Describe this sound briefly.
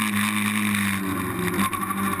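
Rally car engine running hard.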